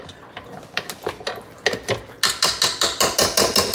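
Wire whisk attachment of a KitchenAid stand mixer being handled and worked off its shaft. A few scattered clicks come first, then a rapid run of sharp metal clicks, about seven a second, through the second half.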